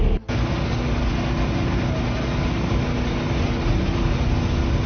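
Steady vehicle engine hum over street noise, with a brief break in the sound just under half a second in.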